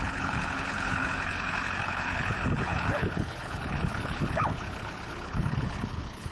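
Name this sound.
tractor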